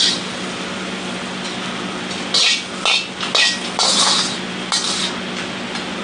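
A metal utensil knocking and clinking against a plate and pieces of fried lobster shell: about six separate sharp clinks, most of them close together in the middle, over a steady low hum.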